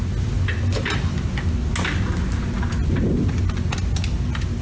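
Calculator keys being pressed one after another, a soft irregular click about every half second, over a low steady room hum.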